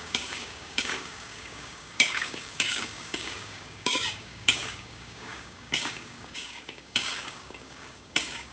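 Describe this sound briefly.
Metal spatula scraping and knocking against a metal wok while stirring fried beef lung pieces in chilli sauce, with a frying sizzle underneath.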